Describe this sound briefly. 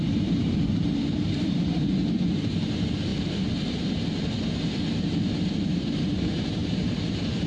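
Harbin Y-12's twin turboprop engines and propellers running, a loud steady drone heard inside the cockpit.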